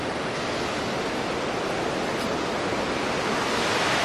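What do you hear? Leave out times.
Steady rush of water from the canyon below the overlook.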